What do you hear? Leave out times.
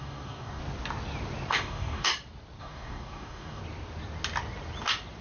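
Rifle gunshots.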